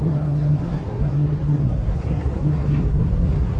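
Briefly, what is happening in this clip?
Outboard engines of a large center-console boat running at speed through choppy inlet water, a steady low drone over the rush of spray and waves, with wind buffeting the microphone.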